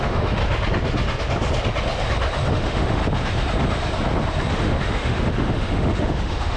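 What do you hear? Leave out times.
A train rolling on the rails, a steady loud rumble with wheel clatter.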